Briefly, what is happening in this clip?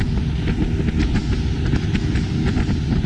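Motorboat running at speed.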